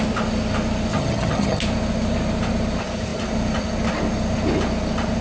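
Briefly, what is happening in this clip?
Steady low mechanical hum with a constant drone, with scattered faint clicks and rustles over it.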